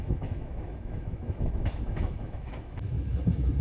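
The Padatik Express passenger train running along the line, heard from inside the coach: a steady low rumble of wheels on rails with a few faint clicks.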